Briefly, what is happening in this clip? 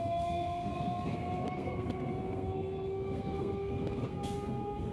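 Electric multiple unit (EMU) train's traction motors whining in a slowly rising pitch as the train picks up speed.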